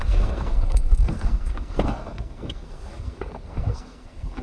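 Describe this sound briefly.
Water splashing and lapping at the side of a boat as a hooked muskie is fought.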